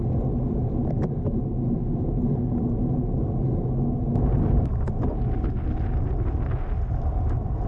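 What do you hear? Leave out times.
Steady wind rushing and buffeting over the microphone of a camera riding along on a road bicycle in a race, heavy in the low end.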